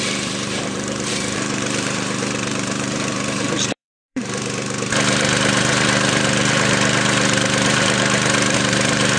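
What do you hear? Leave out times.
Motor of an Electrodip automated sheep dip machine running steadily at an even idle.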